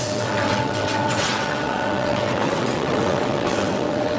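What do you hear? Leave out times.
Automatic rectangular HVAC duct production line running: a steady mechanical din with a whine that starts and stops as the sheet metal is fed through, and occasional sharp metal clanks from the notching and cutting units.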